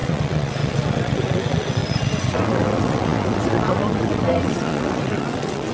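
Steady low rumble of a motor vehicle's engine running close by, with people talking over it.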